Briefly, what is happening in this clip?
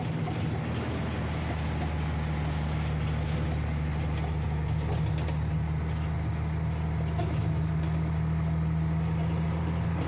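An old farm truck's engine running steadily at low speed, heard from inside the cab as the truck moves slowly along.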